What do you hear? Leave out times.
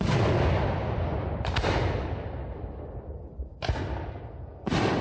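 Aerial firework shells bursting one after another: about seven loud booms, each trailing off in a long rolling echo.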